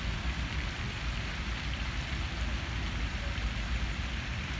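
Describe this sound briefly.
Steady outdoor background hiss with no distinct calls.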